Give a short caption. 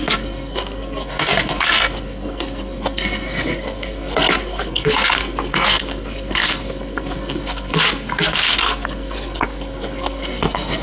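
Metal spoon scraping and clinking against a steel plate as rice is scooped up, in scattered clusters of sharp clicks.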